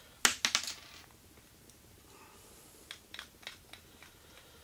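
Small metal machine screws clinking as they are handled and sorted: a cluster of sharp, ringing metallic clicks about half a second in, then a few fainter ticks later.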